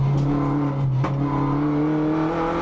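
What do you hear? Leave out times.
Race car engine heard from inside the cockpit under hard acceleration on a hillclimb run. Its note climbs repeatedly and drops back at each gear change.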